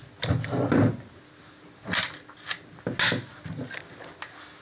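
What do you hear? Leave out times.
Hard plastic underwater camera housing being handled and shut.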